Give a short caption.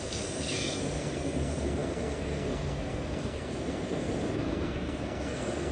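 A CN freight train's double-stack container cars and autorack cars rolling past close by: a steady rumble of steel wheels on rail, with high-pitched wheel squeals coming and going.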